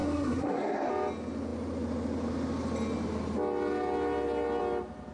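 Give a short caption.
Diesel freight locomotive air horn sounding three blasts.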